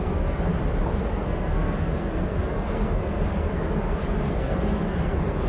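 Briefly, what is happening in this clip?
Steady low rumble of background noise with no distinct events, heaviest in the bass.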